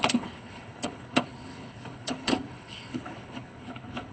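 A metal wrench clicking and clinking on a brake line flare nut at the brake master cylinder as the fitting is worked loose: a string of sharp metallic clicks, the loudest in the first two and a half seconds.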